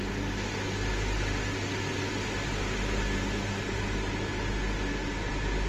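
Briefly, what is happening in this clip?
Steady drone of electric fans moving air, a low hum under an even hiss with a faint high steady whine.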